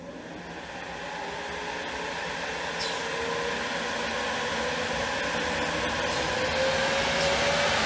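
České dráhy class 371 electric locomotive pulling away slowly, its electrical whine rising steadily in pitch and growing louder as it gathers speed.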